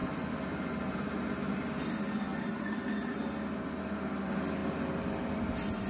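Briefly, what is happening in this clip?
Ton Öz 120 meat and bone band saw running steadily, its blade cutting through bone-in meat.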